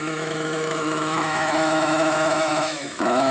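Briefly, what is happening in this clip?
Small nitro RC truck engine idling.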